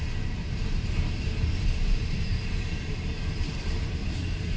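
Double-stack container freight train rolling past: a steady low rumble of the cars going by.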